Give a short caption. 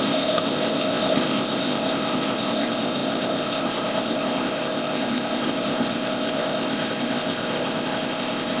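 Metal lathe taking a cut on a large metal hub with a carbide insert tool: steady whining tones from the running machine under a hiss of cutting.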